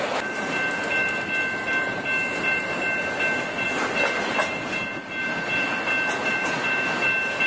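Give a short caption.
A freight train of autorack cars rolling past at close range with a steady rumble and clatter of wheels on rail.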